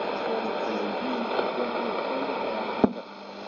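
Sony ICF-2001D shortwave receiver with a weak broadcast voice half-buried in static hiss on 12005 kHz. About two and a half seconds in there is a sharp click and the hiss drops as the set is switched to 11660 kHz.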